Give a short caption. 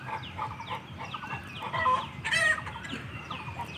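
Chickens calling.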